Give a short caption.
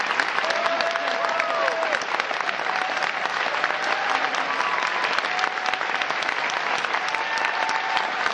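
Audience applause, a dense, steady clapping that runs on for the whole stretch.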